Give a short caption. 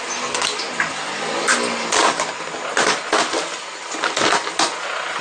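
Rice poured from its plastic sack into a clear plastic storage box, with plastic crackling and a string of sharp clicks and knocks.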